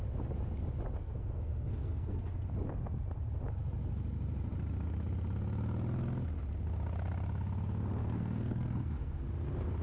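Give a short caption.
Cruiser motorcycle engine running under way.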